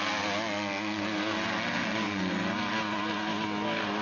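Several 250 cc four-stroke motocross bikes racing through a turn, their engines revving up and down as the riders work the throttle.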